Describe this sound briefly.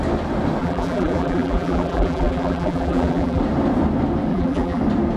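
Ride noise heard from inside a 1948 St. Louis-built PCC streetcar running along the track: a steady hum with steel wheels rolling on rail.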